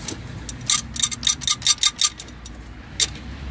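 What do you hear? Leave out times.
Sharp metallic clicks of a loose timing chain on a Mitsubishi Fuso Canter 4P10 engine as it is worked by hand against its sprocket and guides.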